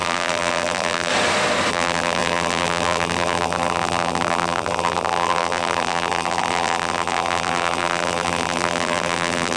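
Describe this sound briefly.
Tractor engines running hard under load at a tractor pull: a loud, steady engine noise with no breaks.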